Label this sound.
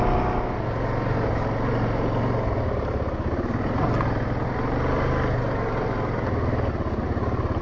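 ATV engine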